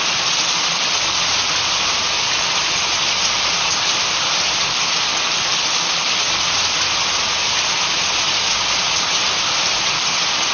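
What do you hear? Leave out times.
Steady rain: an even hiss of falling drops, with scattered louder individual drop ticks.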